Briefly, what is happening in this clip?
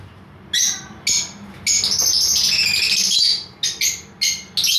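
A flock of lovebirds calling: sharp single chirps scattered between long stretches of continuous shrill chattering.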